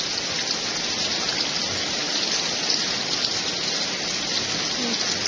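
Steady rain falling, an even hiss with fine spatter throughout.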